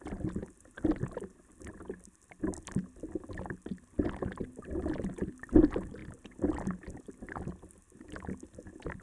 Galeliai, Lithuania, bridge study
little wooden bridge on the lake. three hidden sounds sensors: hydrophone, geophone and vlf receiver
Utenos rajono savivaldybė, Utenos apskritis, Lietuva, 27 April 2020, 19:00